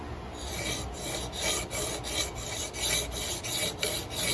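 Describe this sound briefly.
Steel chisel blade rubbed back and forth on a DMT DuoSharp diamond sharpening stone.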